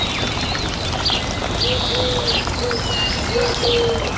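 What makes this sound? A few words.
birds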